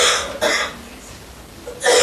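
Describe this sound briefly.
A person coughing.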